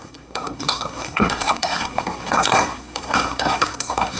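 Cutlery clinking and scraping against bowls during a meal: a run of irregular small clicks and knocks, with one louder knock about a second in.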